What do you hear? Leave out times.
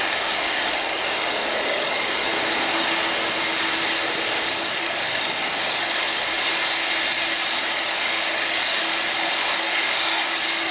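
Boeing 747 freighter's four jet engines running at high power for takeoff: a loud steady roar with a high, even whine on top.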